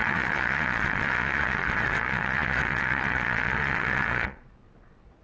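Electric toy train's motor and gears whirring loudly and steadily as it runs, heard from a camera riding on the train, cutting off abruptly about four and a half seconds in; a few faint ticks follow.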